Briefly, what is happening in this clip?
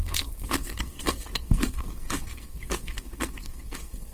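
Close-miked chewing of crispy fried chicken wings and tater tots, a steady run of small crunches and mouth clicks.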